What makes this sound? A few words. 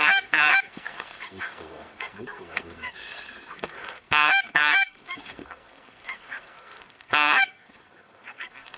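goose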